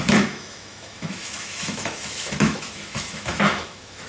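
Pug puppy playing with a cardboard box on a wooden floor: a string of short, sharp sounds, about seven in four and a half seconds, the first the loudest.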